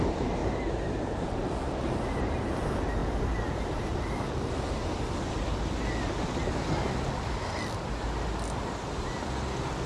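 Ocean surf washing and breaking over the rocks, with wind buffeting the microphone.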